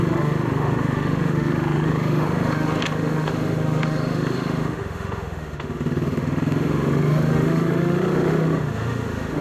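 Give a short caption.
Motorcycle engine idling with an even, pulsing beat.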